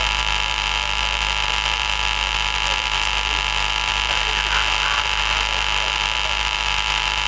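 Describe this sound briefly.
Steady electrical mains hum and buzz from a public-address sound system left open between recited verses, a deep hum under a set of higher steady tones.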